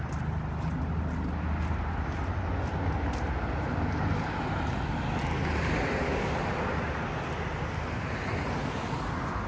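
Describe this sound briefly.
Road traffic on a busy street.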